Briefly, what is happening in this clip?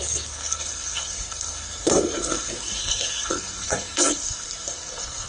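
A cooking utensil knocking and scraping against a frying pan at irregular moments as chicken pieces with onions are stirred and turned. Under it runs a faint steady sizzle of the chicken frying in oil.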